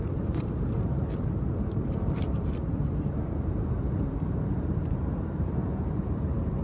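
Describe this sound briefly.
Airliner cabin noise in flight: a steady, loud rumble of engines and airflow.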